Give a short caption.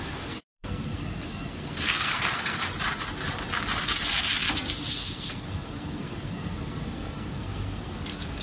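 Adhesive tape slitting and rewinding machine and its coating line running with a steady mechanical noise.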